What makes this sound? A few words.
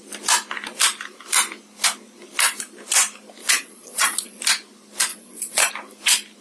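slime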